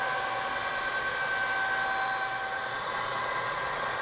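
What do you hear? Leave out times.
HO-scale model diesel freight train running, its locomotives giving off a steady whine made of several overlapping tones that drift slowly up and down in pitch.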